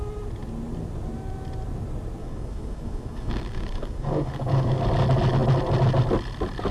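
Loud vehicle noise, a car or truck running on the road. A steady low hum sets in about halfway, and a few sharp knocks come near the end.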